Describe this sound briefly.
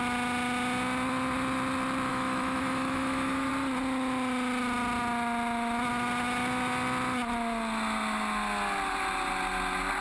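Suzuki GSX-R1000 K5's inline-four engine running hard at high road speed, heard from on the bike under a steady rush of wind.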